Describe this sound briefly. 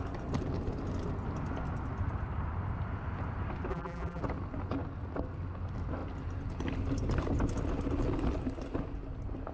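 Mountain bike riding fast down a rocky dirt trail: tyres rumbling over stones and dirt, with frequent sharp knocks and rattles from the bike as it hits rocks and bumps, and wind rushing over the microphone.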